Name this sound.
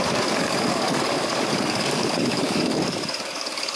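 model steam locomotive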